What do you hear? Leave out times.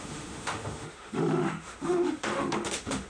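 Golden retriever puppies play-fighting.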